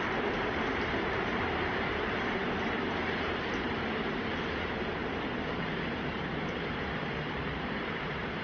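Super Heavy booster's 33 methane-fuelled Raptor engines firing during a Starship ascent: a steady rushing rumble that slowly fades as the rocket climbs away.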